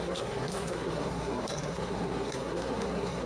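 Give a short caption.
Someone eating at the table: chewing, with a scattered handful of light clicks of utensils against dishes over a faint steady hum.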